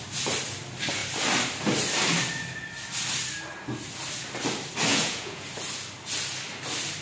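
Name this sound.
broom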